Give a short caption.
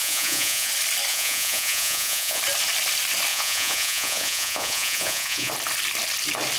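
Whole spices (coriander seeds, fennel, cumin, peppercorns and cinnamon) sizzling in a metal kadai with a steady high hiss.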